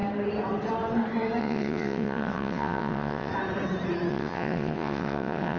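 Welsh Cob stallion neighing, with voices over it.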